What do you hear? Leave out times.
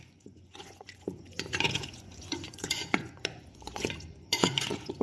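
A metal spoon stirring pieces of beef trotter, sliced onion and water in a steel pressure cooker pot. It makes irregular scrapes and knocks against the pot as the wet pieces are turned over.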